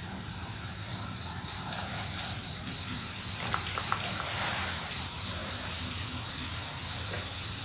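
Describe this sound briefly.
A cricket chirping.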